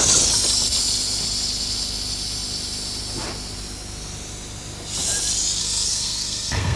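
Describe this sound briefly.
Steam hissing from a narrow-gauge forest-railway steam locomotive, swelling and fading in waves.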